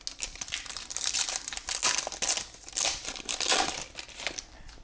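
Foil wrapper of a Donruss football card pack crinkling and rustling in the hands as the pack is torn open and the cards pulled out, with a few louder crackles about two, three and nearly four seconds in.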